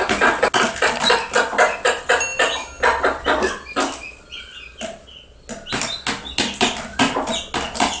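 Mother hens calling their chicks with quick short clucks, about five or six a second, mixed with chicks cheeping. The calling pauses about halfway through.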